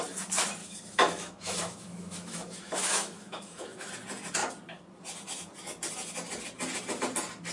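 Folding knife blade whittling a small block of wood: a string of irregular scraping strokes as shavings are cut off, the strongest a little over a second in.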